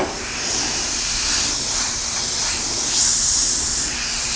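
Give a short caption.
Airbrush spraying paint onto a panel.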